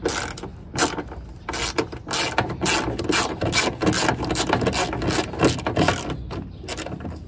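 Quarter-inch drive socket ratchet clicking as it backs out a cowl panel bolt, a long run of rapid clicks that thins out near the end.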